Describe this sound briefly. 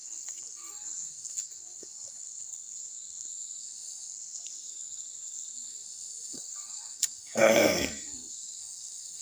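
Steady high-pitched chorus of insects droning, with faint scattered clicks of hand-eating and chewing.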